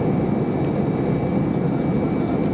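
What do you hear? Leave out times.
Steady cabin noise of an Airbus A320-232 in flight, heard from a window seat beside its IAE V2500 engine: a dense, even rumble of engine and airflow.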